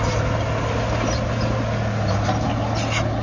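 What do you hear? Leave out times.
Heavy diesel engine of a LiuGong crawler bulldozer running steadily as it works, with a few short metallic clanks and rattles.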